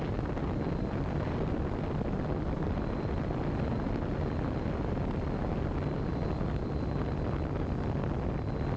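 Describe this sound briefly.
A small aircraft in flight, heard from on board: a steady motor drone under an even rush of wind on the microphone, unchanging throughout.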